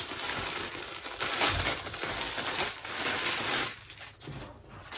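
Clear plastic packaging bag rustling as a pair of jersey leggings is pulled out of it and the bag is tossed aside. The rustling is steady at first and dies away about four seconds in.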